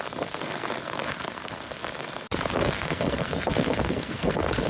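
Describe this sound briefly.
Rain pattering steadily on leaves and the ground, a dense crackle of drops.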